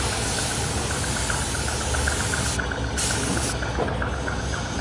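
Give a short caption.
Compressed-air paint spray gun hissing steadily as it sprays paint onto a scooter's front mudguard. The hiss stops briefly several times as the trigger is let off. Under it, a steady motor hum from the air compressor feeding the hose.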